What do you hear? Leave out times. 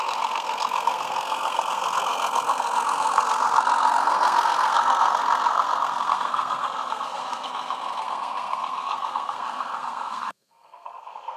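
Bachmann Class 31 model's factory DCC sound decoder playing diesel locomotive engine sound through upgraded speakers.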